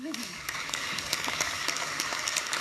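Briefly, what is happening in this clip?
Audience applauding in welcome.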